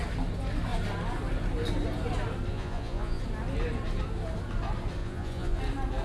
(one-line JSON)
{"title": "cologne, weltstadthaus, p+c kaufhaus", "date": "2008-08-02 15:22:00", "description": "shopper im glas und stahlambiente des als weltstadthaus bezeichneten p+c warenhauses des Architekten Renzo Piano, nachmittags\nsoundmap nrw: social ambiences/ listen to the people - in & outdoor nearfield recordings", "latitude": "50.94", "longitude": "6.95", "altitude": "55", "timezone": "Europe/Berlin"}